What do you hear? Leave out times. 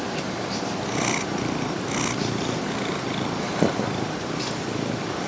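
Domestic cat purring steadily with a fast, even rumble.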